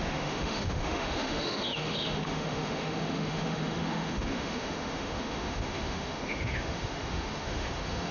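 Steady high-pitched drone of insects, with a few short bird chirps between about half a second and two seconds in and again near the end, over a low background rumble.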